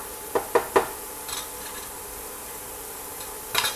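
Wooden spoon stirring a tomato, onion and chile sauce in a nonstick frying pan, knocking lightly against the pan several times in the first second. A brief clatter near the end.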